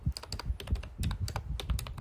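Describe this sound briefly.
Keys of a MOFii Biscuit wireless numeric keypad being pressed rapidly.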